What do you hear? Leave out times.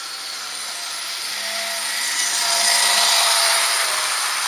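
H0-gauge model train running along its track: a steady whir and hiss of the small motor and metal wheels on the rails.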